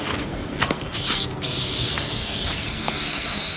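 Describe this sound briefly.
Aerosol spray-paint can hissing as paint is sprayed onto a wall.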